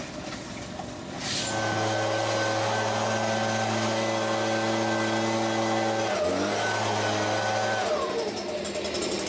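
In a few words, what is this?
leaf blower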